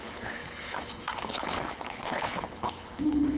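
Camera being picked up and moved by hand: a quick run of irregular clicks and knocks. A steady low hum starts near the end.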